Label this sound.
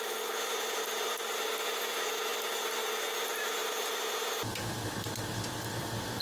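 multimeter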